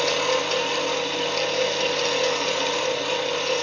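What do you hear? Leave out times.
Wood lathe, the tags name a JET JWL-1443, spinning a silverberry goblet stem while a hand-held chisel cuts fine shavings from it: a steady machine whine with a rubbing cut.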